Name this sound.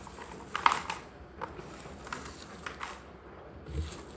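rabbit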